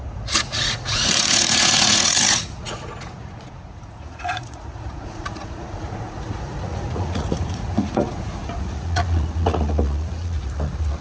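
Cordless power drill driving a screw into a wooden formwork brace in one loud burst of about a second, after two short ones, followed by a few light knocks and clicks of wood and tools.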